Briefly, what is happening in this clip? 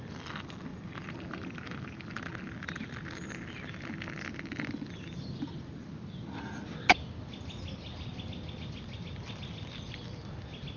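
Outdoor lakeside ambience cut together in several short segments: birds calling over a steady hiss.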